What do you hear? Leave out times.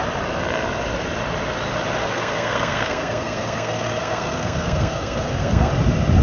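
Electric scale model Vario CH-47 Chinook tandem-rotor helicopter flying, its twin rotors and electric drive making a steady whirring hum.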